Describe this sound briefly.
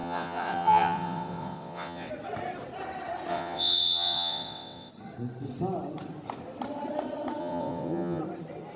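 Courtside voices shouting and calling during a basketball game, with a basketball dribbled on the hard court.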